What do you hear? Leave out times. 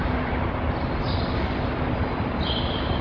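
Steady hiss with a faint low hum: the background noise of an old, worn videotape recording.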